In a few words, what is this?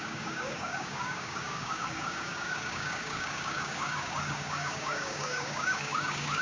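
siren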